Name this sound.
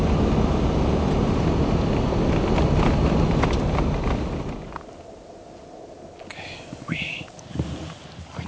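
truck engine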